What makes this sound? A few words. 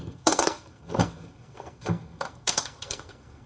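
metal tools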